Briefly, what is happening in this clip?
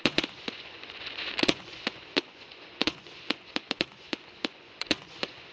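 Fireworks display.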